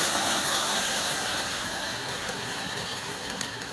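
Seawater from a wave that has overtopped a stone harbour wall, cascading off the wall and washing across the cobbled pier in a steady rush that fades as the water drains away.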